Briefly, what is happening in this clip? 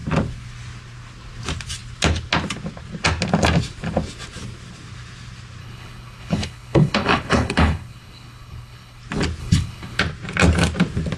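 Small hand ratchet clicking in short runs of quick clicks, with a few knocks of tool on plastic, as the bolts holding a fuel pump's flange in the plastic tank are snugged lightly by hand.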